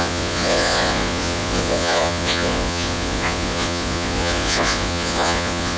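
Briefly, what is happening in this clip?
A golden retriever chewing food: scattered short crunches and clicks.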